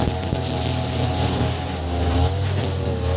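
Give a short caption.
Ogawa BG330 backpack brush cutter's 33cc two-stroke engine running at cutting speed, its pitch dipping and rising as the 2.4 mm square nylon line bites into grass. Over it are the hiss of the spinning line and scattered sharp ticks of the line striking grass and debris.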